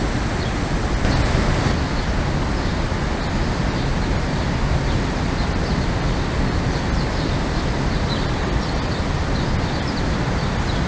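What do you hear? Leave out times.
Sparrows chirping again and again in short high notes over a steady low rumble.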